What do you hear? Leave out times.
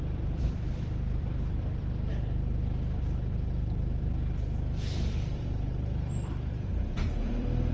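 Dennis Dart SLF single-deck bus's diesel engine, heard from inside the saloon, idling steadily.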